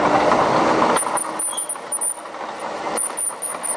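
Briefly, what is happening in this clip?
Komatsu PC78MR-6 compact excavator's diesel engine running steadily.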